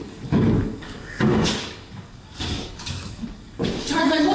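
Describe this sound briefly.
A few knocks and thumps from actors moving about a stage set by a desk.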